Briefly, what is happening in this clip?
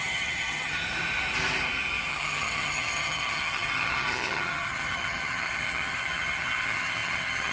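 Sierra Railway No. 28, a Baldwin 2-8-0 steam locomotive, standing under steam.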